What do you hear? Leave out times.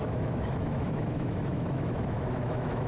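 Quest Kodiak's PT6A turboprop running steadily, a low propeller drone with a high turbine whine, through the touchdown and rollout on a wet grass airstrip.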